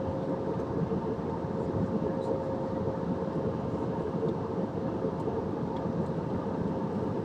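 Steady cabin noise of a jet airliner in cruise flight, heard inside the cabin: an even rush of airflow and engine noise with a steady hum on top.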